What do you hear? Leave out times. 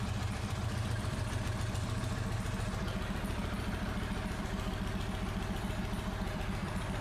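2009 Yamaha Raider's 1,854 cc air-cooled V-twin idling steadily.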